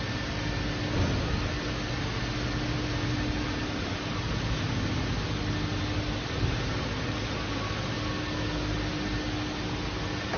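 Self-serve car wash foam brush pouring foam as it is scrubbed over a car body, a steady hiss over a steady low hum from the wash bay's equipment.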